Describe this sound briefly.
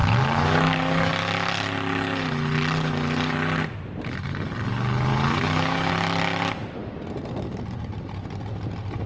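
Mega Dodge mud truck's built V8 engine revving hard in repeated bursts, pitch rising and falling again and again, with several abrupt cuts.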